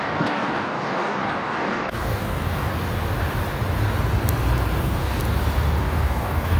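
Grilled kibbeh, stuffed with minced meat and lamb fat, sizzling on a wire rack over hot charcoal, with a few faint crackles. The sizzle comes from the fat in the filling melting and oozing, the sign the cook looks for in well-made grilled kibbeh. About one and a half seconds in, a steady low rumble comes in under the sizzle.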